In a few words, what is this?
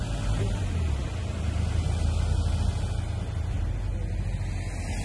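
van engine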